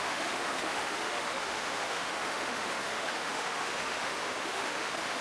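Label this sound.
aircraft engine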